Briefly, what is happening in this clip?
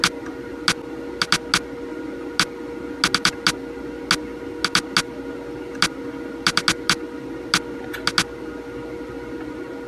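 Monitor's front-panel menu buttons clicking, pressed singly and in quick runs of two or three, stepping the on-screen green colour level up and down. A steady hum runs underneath.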